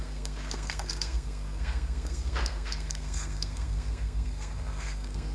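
Scattered small clicks and taps of fingers handling a smartphone's plastic mid-frame and flex cable, over a steady low electrical hum.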